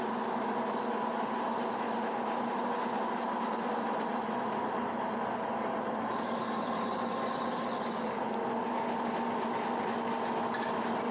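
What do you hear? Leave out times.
Railway turntable rotating with a small diesel shunter and an electric railcar on its bridge: a steady mechanical hum.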